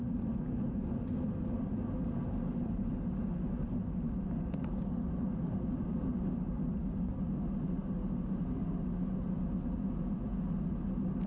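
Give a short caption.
Wind buffeting a helmet camera's microphone as the bike rides along, a loud steady low rumble with a few faint clicks.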